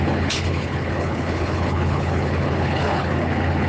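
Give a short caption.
Foley Belsaw circular sawmill running steadily, its large circular blade spinning freely with no log in the cut, a constant low machine hum with a few light clicks and knocks.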